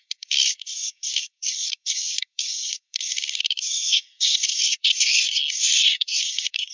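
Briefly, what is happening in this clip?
Recorded swiftlet calls played as a lure for a swiftlet house.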